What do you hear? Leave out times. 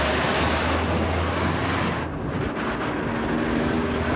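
Wind blowing on the camcorder microphone.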